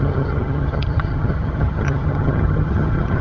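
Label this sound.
wind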